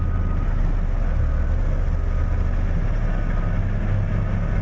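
Large wheel loader's diesel engine running with a steady low drone, its backup alarm beeping repeatedly.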